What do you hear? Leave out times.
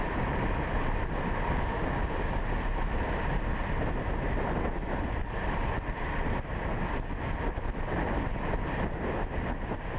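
Steady wind rush on the microphone and tyre noise from an electric scooter riding at road speed, with no engine sound and a faint steady hum underneath.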